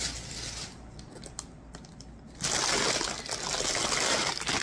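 Clear plastic wrapping on a cross-stitch kit crinkling as it is handled. There is a quieter spell, then it gets loud a little under three seconds in.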